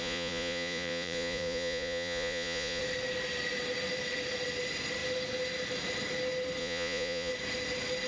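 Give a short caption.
Airbus A400M Atlas's four TP400 turboprop engines running with the aircraft parked, a loud, steady whine with several held tones.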